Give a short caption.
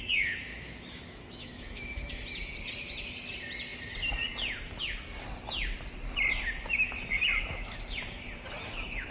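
Birds chirping and calling outdoors.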